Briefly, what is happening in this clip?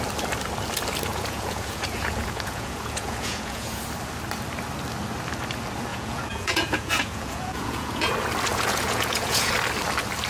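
Chicken curry cooking in an earthen pot: liquid poured in and the contents sizzling and bubbling, in two louder spells, with a couple of sharp knocks.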